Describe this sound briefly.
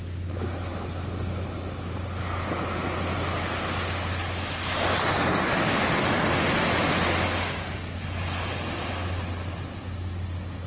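Surf breaking on a beach.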